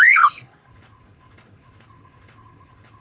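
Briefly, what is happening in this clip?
Black-naped oriole (kepodang) calling.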